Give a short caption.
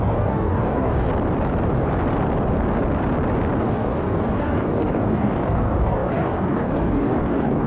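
Wind rushing over a camera microphone during a descent under a tandem parachute canopy.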